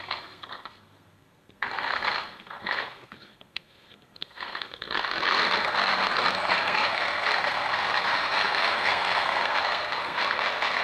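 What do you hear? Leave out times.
Small electric motor and gears of a battery-operated toy Wartburg 311 convertible on a wired remote, whirring. It runs in a few short bursts.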